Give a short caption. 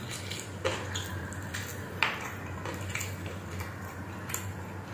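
Wet chewing and lip-smacking from a man eating saucy chicken adobo with his hands, with irregular short smacks and clicks.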